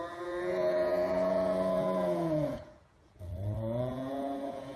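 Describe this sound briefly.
Serval growling with a piece of raw chicken held in its mouth.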